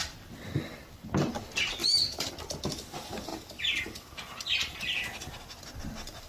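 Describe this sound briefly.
Green-cheeked conure giving short chirps on and off.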